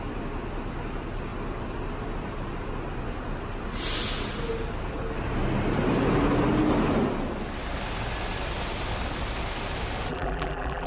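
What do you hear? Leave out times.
A single-decker bus running in a depot.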